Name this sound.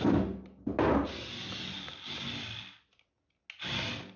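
RC toy truck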